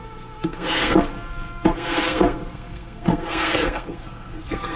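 A hand tool rubbed in repeated back-and-forth strokes along the edge of a leather piece, about one stroke every second and a half, with several short sharp clicks between the strokes.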